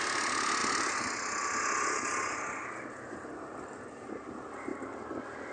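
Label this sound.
vehicle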